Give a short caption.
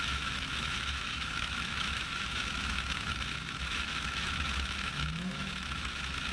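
A car driving at speed, with steady road and engine noise.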